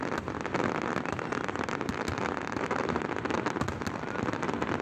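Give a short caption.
Large fireworks display: many aerial shells bursting in a dense, unbroken barrage of overlapping bangs and crackles.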